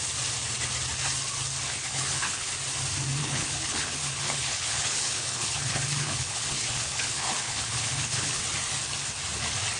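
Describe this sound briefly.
Onion-tomato masala with ginger frying in a metal kadai, sizzling steadily while a metal spoon stirs and scrapes the pan.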